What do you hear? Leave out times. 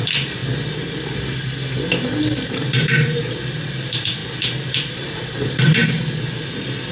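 A tap running steadily into a bathroom sink.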